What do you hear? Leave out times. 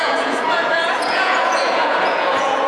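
Basketballs bouncing on a hardwood gym floor in irregular thuds, over overlapping chatter of many voices in a large gym.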